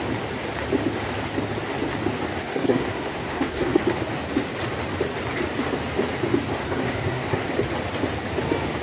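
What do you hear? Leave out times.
Steady rain falling on grass and puddles, with the taps of many single drops close by.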